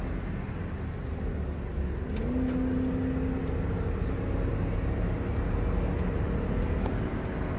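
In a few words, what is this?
car horn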